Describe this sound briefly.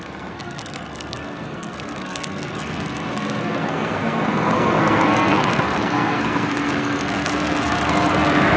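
A large truck drives past on a snow-covered street.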